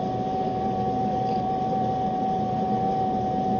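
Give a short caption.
Steady hum with one constant mid-pitched tone from a running home distillation rig: the small pump circulating ice water through the condenser coil, with the butane camping stove burning under the sealed kettle.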